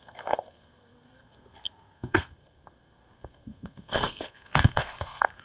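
Loose streambed stones knocking and crunching as they are handled and stepped on: a few scattered knocks at first, then a quicker run of sharp clacks in the last two seconds.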